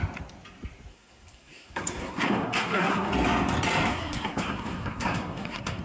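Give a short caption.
Corrugated steel siding panels scraping and rattling against each other as they are slid and fitted into place, with metallic clanks and clicks.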